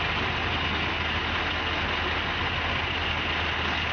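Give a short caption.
Scania V8 truck engines running at low speed as the trucks pass close by, a steady deep sound.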